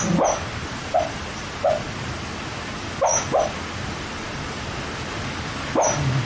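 A sleeping dog sleep-talking: short mumbling yips and woofs, about eight of them in small bunches separated by pauses.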